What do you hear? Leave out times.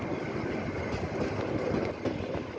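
Passenger train running along the track, heard from a coach window: a steady rumble of wheels on the rails with many short, sharp clicks.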